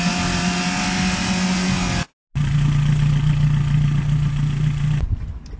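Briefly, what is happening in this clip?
Boat engine running at a steady speed, a constant drone.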